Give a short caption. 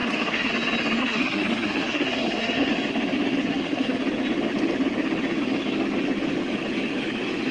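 G-scale model steam locomotive, Cumbres & Toltec No. 463, running along the garden railroad track with a steady running noise that does not change.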